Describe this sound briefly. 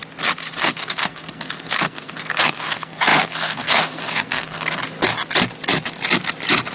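Plastic ice scraper chipping and scraping thick ice off a car windshield in many short, quick strokes, breaking it loose in chunks.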